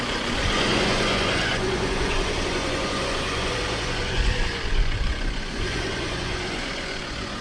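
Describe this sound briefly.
A four-wheel-drive ute's engine working as it tows a caravan through soft beach sand, its level rising and falling.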